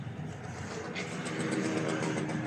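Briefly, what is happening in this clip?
A motor vehicle engine running.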